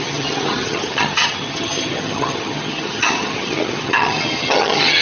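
Spatula scraping fried spice paste out of a small pan into thick masala gravy and stirring it, with a light sizzle from the pan and a few sharp taps of the spatula against the pan rims.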